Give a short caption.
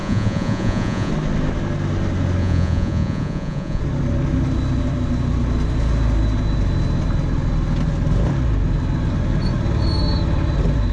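Electric motors and propellers of a 250-size drone buzzing, heard up close from its on-board camera. Several pitches glide up and down together as the motor speeds change.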